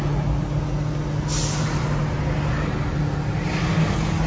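A car driving slowly in traffic, heard from inside the cabin: a steady low engine and road hum. Two brief hisses cut in over it, the first suddenly about one and a half seconds in, the second swelling near the end.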